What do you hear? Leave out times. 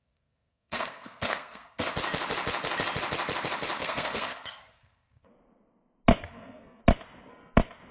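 Wilson Combat AR9-G 9mm carbine firing semi-automatic. Two shots come first.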